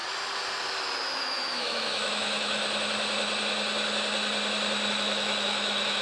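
Bosch cordless hammer drill in drill mode at speed one, starting up and boring a long auger bit into a log. The quiet motor's pitch drops a little about two seconds in as the bit bites into the wood, then it runs steadily.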